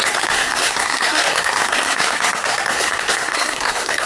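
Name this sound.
applause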